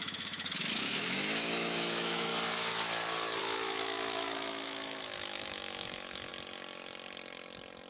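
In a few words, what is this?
model airplane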